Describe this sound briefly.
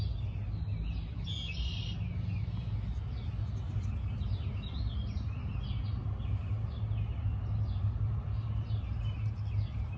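Birds chirping and calling throughout, with a few stronger calls scattered through, over a steady low hum.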